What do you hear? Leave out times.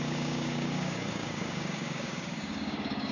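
Gasoline engine of a Norwood LumberMate portable bandsaw mill running steadily under load while the band blade cuts through a poplar log, with a high hiss from the cut.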